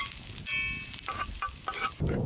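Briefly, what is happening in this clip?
Onions and jalapeño sizzling in a cast iron skillet over campfire coals, with many sharp clicks and clatters as chunks of zucchini are dropped in and stirred around the pan.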